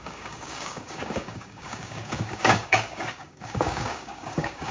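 Cardboard box being handled and opened on a countertop: flaps rustling and scraping, with several knocks as the box is pulled and set down, the loudest about two and a half seconds in.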